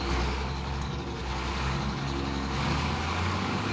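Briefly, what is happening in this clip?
Case 2470 tractor's diesel engine running.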